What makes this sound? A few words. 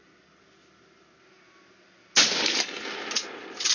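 rifle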